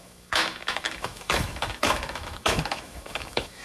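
A HomeRight PaintStick's PET plastic handle knocking and clicking as it is handled and weighted in a strength demonstration. There are about five sharp hollow knocks, a half-second to a second apart, with lighter clicks between them.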